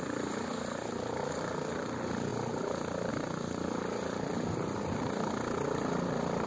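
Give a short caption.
Leonardo AW169 twin-engine helicopter lifting off the pad and climbing away, its rotor beat and turbine noise loud and steady throughout.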